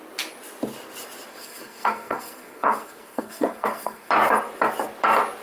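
Wooden rolling pin rolling dough out paper-thin on a round rolling board, knocking and rubbing on the board in quick, irregular strokes. A few light knocks at first, then busier from about one and a half seconds in, at roughly two or three strokes a second.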